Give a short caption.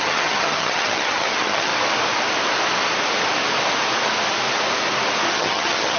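Heavy rain falling steadily, a constant even hiss of a downpour on trees and paved ground.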